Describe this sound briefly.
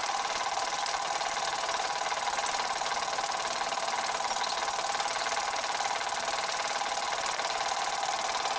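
Small toy live-steam engines with oscillating cylinders running steadily.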